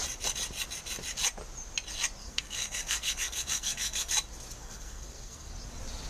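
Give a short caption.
Angle grinder grinding a metal bracket with a harsh, loud grinding noise.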